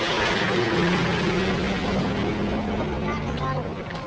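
Indistinct voices over loud, steady background noise with a low hum.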